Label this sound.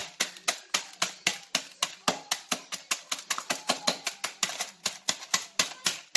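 mallet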